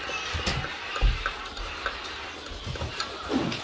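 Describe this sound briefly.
Butter being grated on a metal box grater into a bowl of flour: faint scraping strokes with a few light clicks and soft knocks.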